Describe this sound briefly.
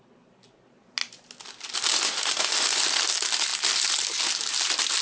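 Baking paper crinkling as it is folded around a salmon fillet and its ends twisted shut. After a few faint taps.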